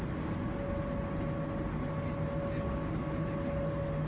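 Vancouver SeaBus passenger ferry's diesel engines running steadily under way as it pulls away from the dock: a constant drone with a few held humming tones over a low rumble, heard from inside the passenger cabin.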